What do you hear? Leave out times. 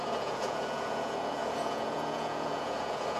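Tractor engine running steadily under load, driving a Kobashi rotary tiller through grassy soil, with the rotary's gearbox and tines churning.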